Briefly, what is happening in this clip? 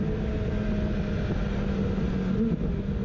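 Kawasaki ZX-7R's 750cc inline-four engine running hard at high revs on track, heard from on the bike over a steady rush of wind.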